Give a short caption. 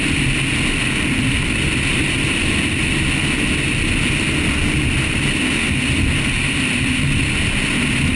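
Motion Powerboats 43GT catamaran running steadily under way: a continuous engine drone mixed with the rush of wind and water over the bow.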